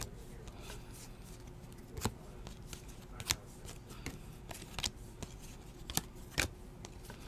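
2017-18 Donruss basketball cards being flipped through by hand, each card slid off the front of the stack to the back: a string of irregular soft flicks and snaps, a few a second, with sharper ones about two and a half, three and a half and six and a half seconds in.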